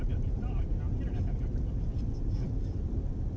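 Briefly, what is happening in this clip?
Steady, loud road and engine noise inside a car cabin at highway speed, with faint scattered voice fragments over it.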